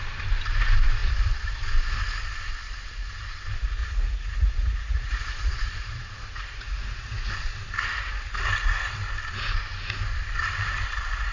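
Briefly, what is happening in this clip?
Wind buffeting the camera microphone during a downhill ski run, with the pulsing hiss of skis carving and scraping over groomed snow.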